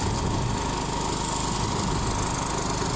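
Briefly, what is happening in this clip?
Muddy floodwater rushing in a steady torrent.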